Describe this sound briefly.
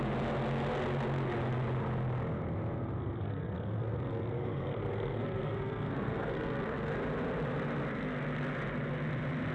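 A pack of Pro Stock stock cars racing past on an oval track, their engines running at high revs.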